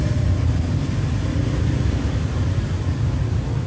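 Steady low background rumble with no distinct sharp sounds.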